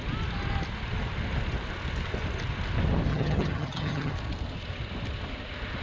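Wind buffeting the microphone of a bike-mounted action camera as it rides along, a constant low rumble that rises and falls in gusts.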